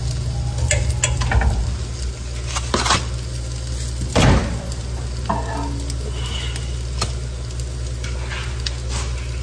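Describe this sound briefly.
A spatula scraping and tapping in a nonstick frying pan while eggs and bacon sizzle, over a steady low hum.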